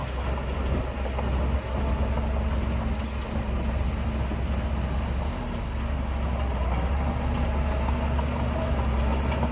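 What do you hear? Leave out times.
Diesel engine of heavy earthmoving machinery running steadily, with a deep, continuous low rumble.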